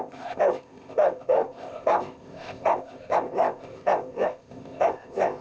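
A dog barking rapidly and repeatedly, two or three sharp barks a second: fearful alarm barking at a chair that scares her.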